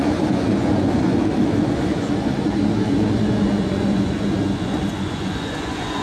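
Barcelona Metro Line 1 series 4000 train running through a tunnel, heard from inside the car: a steady, loud rumble of wheels on rails and running gear. A low hum in it drops in pitch about one and a half seconds in, and the noise eases a little near the end.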